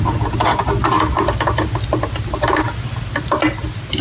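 Greased pulley bearing of an Atlas 73 drill press being worked by hand down into its bore in the head: faint, scattered light clicks and rubbing of metal on metal as it seats.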